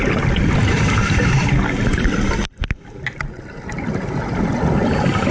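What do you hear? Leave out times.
Underwater noise heard through a camera housing: a scuba diver's regulator and exhaled bubbles rushing and gurgling.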